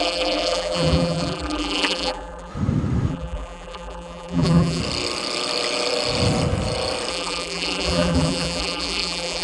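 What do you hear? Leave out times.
A spindle roughing gouge cutting a spinning Chakte Viga blank on a vintage Rockwell Delta lathe, a steady rasping cut as the square blank is brought round.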